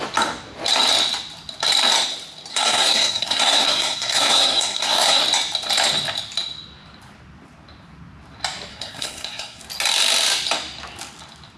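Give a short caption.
Manual chain hoist lowering a heavy cast-iron lathe tailstock: runs of rapid ratcheting clicks as the chain is worked, with a thin high ring through each run, broken by a couple of short pauses.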